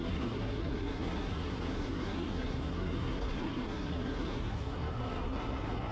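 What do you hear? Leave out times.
Motorcycle running at steady cruising speed on a highway, its engine note mixed with heavy wind rush on the microphone.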